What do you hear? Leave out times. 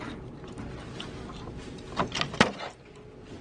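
A plastic item being handled: a few sharp clicks and knocks.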